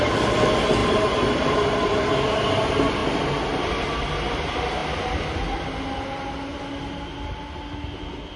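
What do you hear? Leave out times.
ScotRail Class 385 electric multiple unit pulling away from the platform, its electric traction motors whining in several tones that shift in pitch over the rumble of wheels on rail. The sound grows louder as the coaches pass.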